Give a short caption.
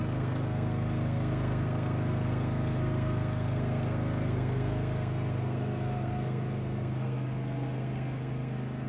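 John Deere F525 lawn tractor's engine running steadily while the tractor is driven off its blocks.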